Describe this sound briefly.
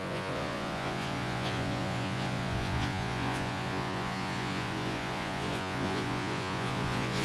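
Masking tape and masking paper being peeled off a freshly painted sheet-metal engine cover.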